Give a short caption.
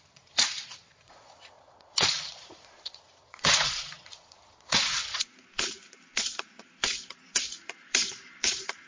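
Restored antique Koser sickle blade chopping into a dead branch.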